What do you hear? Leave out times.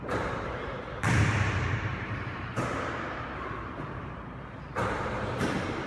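Basketball thuds and slaps as the ball is passed, caught, shot and bounced on a hardwood floor, echoing in a large gym.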